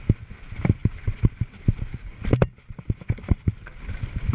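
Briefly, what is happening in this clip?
Mountain bike riding fast down a rough dirt singletrack: a steady rumble of tyres and wind on the microphone with constant rattling knocks from the bike jolting over bumps.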